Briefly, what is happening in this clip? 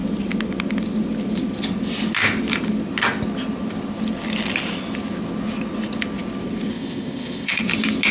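Hard plastic coin capsules holding silver coins clicking and clacking against one another and the table as they are handled and stacked: a few single sharp clicks.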